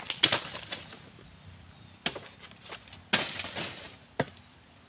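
A handful of sharp knocks or snaps at irregular intervals, the loudest about half a second and three seconds in, with the last one about four seconds in.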